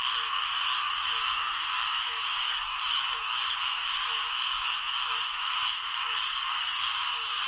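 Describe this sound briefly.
Swamp frog chorus: many frogs calling at once in a dense, steady trilling.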